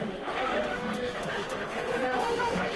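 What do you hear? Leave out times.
Indistinct chatter of several people talking at once, voices overlapping throughout with no single clear speaker.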